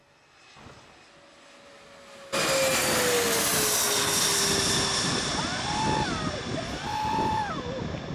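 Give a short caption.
Jet airliner on landing approach passing low overhead.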